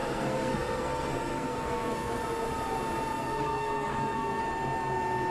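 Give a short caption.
Tokyo Metro 03 series armature-chopper electric train heard from inside the car as it slows. A steady whine at one fixed pitch holds throughout, while the motor whine falls steadily in pitch as the speed drops.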